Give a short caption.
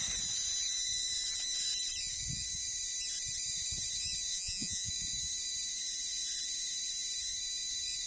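Spark gap of a homemade high-voltage coil circuit firing continuously: a steady hissing sizzle with a high-pitched whine running under it.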